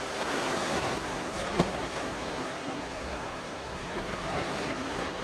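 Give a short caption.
Steady roar of Hurricane Harvey's winds, heard from inside a storm-damaged building.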